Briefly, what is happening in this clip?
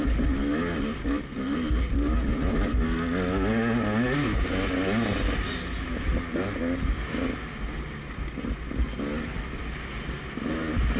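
KTM 200 XC-W's single-cylinder two-stroke dirt bike engine under hard riding, revving up and down over and over as the throttle is worked.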